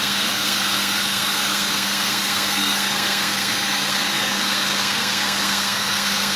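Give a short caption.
Miele W5873 front-loading washing machine in its final spin, the drum turning fast: a steady low hum with a high whine above it.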